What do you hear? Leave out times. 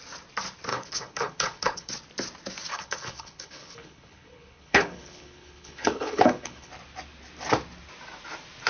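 Rapid clicks and knocks of hard plastic and sheet-metal engine covers being handled and fitted by hand onto a Briggs & Stratton lawn-tractor engine.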